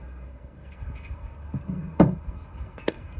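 A cricket bat striking the ball in a drive, one sharp woody crack about two seconds in. A fainter, sharper click follows under a second later.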